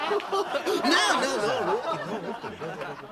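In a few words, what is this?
laughter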